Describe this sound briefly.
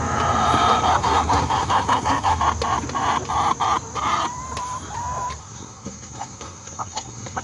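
Chickens.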